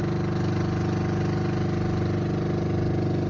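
Small outrigger fishing boat's engine running steadily under way, a loud, even, fast-pulsing drone that holds the same pitch and level throughout.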